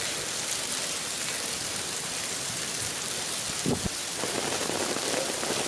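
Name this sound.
rain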